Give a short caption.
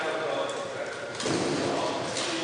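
Rattan sword and polearm blows striking a shield and armour.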